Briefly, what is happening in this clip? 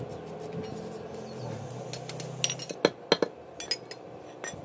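Hand tools and small steel strips clinking and scraping against a steel block as the metal is bent with pliers: scattered light metallic taps.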